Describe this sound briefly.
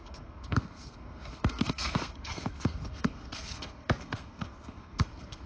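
A basketball dribbled on an outdoor hard court.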